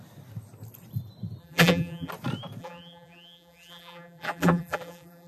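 Knife knocking against a wooden cutting board as a whole fish is cut, the loudest knocks about one and a half seconds in and again near the end. In between, a bird gives five short chirps in quick succession.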